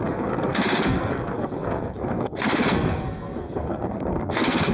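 ZU-23-2 towed twin-barrel 23 mm anti-aircraft autocannon firing three short bursts about two seconds apart, with a heavy continuous rumble between them.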